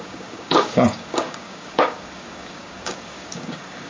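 A few sharp clicks and taps of metal multimeter probe tips touching the ends of loose 18650 lithium-ion cells as the voltages are checked, the sharpest about two seconds in.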